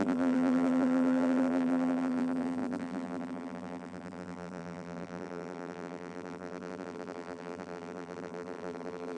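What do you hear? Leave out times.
Kawasaki ZX-10R inline-four engine at steady cruising revs over a constant rush of wind.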